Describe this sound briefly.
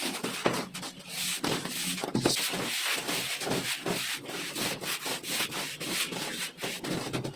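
A straightedge rule scraped repeatedly across fresh cement-and-sand plaster on a ceiling. It makes irregular short scraping strokes as the wet plaster is levelled.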